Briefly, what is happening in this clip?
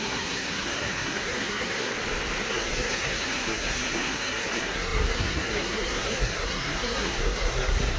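Steady rush of whitewater from a rain-swollen creek.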